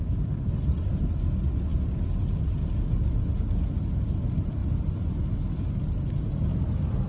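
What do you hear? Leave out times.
Steady low rumble of a car driving on a rain-soaked road, heard from inside the cabin: tyre and road noise with the engine underneath.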